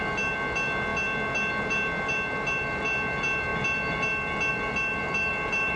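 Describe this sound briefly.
Railroad crossing bell ringing steadily while a freight train rolls through the crossing.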